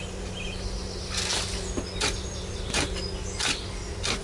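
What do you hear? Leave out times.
A shovel digging into a heap of old rotted manure, about ten short scrapes and knocks as the blade goes in, with faint birdsong behind.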